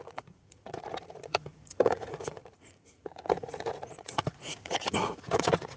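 Sparse small clicks and knocks of a ZX Spectrum 48K's plastic case being screwed back together and handled: a screwdriver and small screws working on the case, then the computer turned over onto the bench.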